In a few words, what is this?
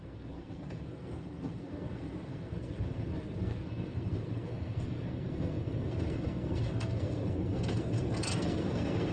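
cable car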